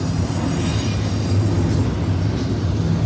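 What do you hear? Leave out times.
BNSF double-stack intermodal freight train rolling past close by: a loud, steady rumble of steel wheels on rail, with thin high-pitched wheel squeals coming and going a few times.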